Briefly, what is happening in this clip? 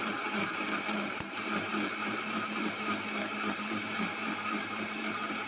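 Electric countertop blender running steadily at full speed, grinding chopped onion and tomato with liquid into a smooth drink, with a constant motor hum under the whir.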